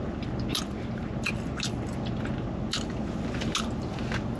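Person chewing and biting into a burrito, with a handful of sharp wet mouth smacks spread through, over a low steady hum.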